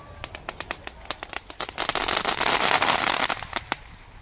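Fireworks crackling: scattered sharp cracks thicken into a dense crackle about two seconds in, which dies away about a second and a half later, with one last crack near the end.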